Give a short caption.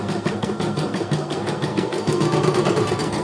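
CNY E900 computerised embroidery machine stitching out a design: rapid, steady needle strokes over a motor whine.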